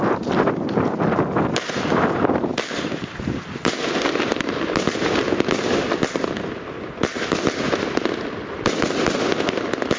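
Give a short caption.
An 18 mm, 16-shot firework cake (Iskra Line 'Blitz Rums') firing its silver-tailed shots, each ending in a titanium salute.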